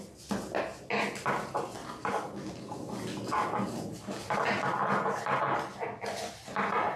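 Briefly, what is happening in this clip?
A sheet of paper being folded and creased by hand: irregular rustling, crinkling and sliding of the paper, with sharp little clicks and taps against the table.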